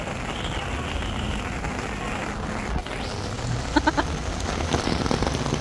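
Steady rain falling on an open paved plaza. About three and a half seconds in, three short, quick pitched calls from an unseen source sound close together.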